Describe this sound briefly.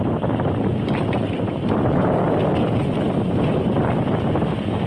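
Steady wind rushing over the microphone of a moving vehicle, with the vehicle's running noise underneath.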